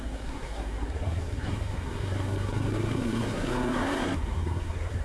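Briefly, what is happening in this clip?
Kawasaki Versys-X 300's parallel-twin engine running under way.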